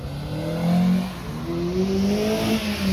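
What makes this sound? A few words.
car engine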